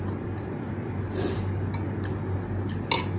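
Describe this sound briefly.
A person chewing a mouthful of noodles, with a few sharp clicks of a metal fork and spoon against the bowl.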